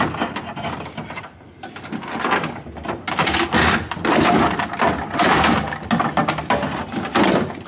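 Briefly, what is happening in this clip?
The plastic upper dash panel of a 2007–14 Chevy Silverado being worked up and out over the steering column: irregular scraping, rubbing and knocking of plastic against plastic.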